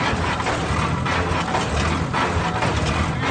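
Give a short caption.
Keystone cable-tool drilling rig running.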